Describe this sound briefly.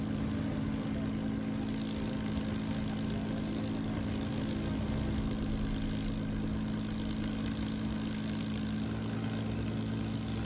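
Supermarine Spitfire Mk IX's Rolls-Royce Merlin V12 engine idling on the ground, its propeller turning, a loud, steady, even drone.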